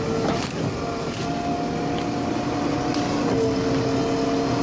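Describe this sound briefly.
JCB 3DX backhoe loader's diesel engine running under load while the backhoe digs, with a steady whine that steps up and down in pitch as the arm works.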